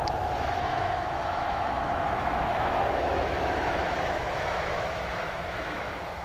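Distant engine drone, steady and slowly fading, its pitch sinking slightly as it passes.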